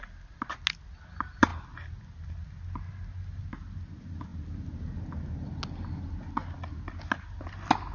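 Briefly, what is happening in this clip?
Tennis ball being struck with rackets and bouncing on an outdoor hard court during a rally.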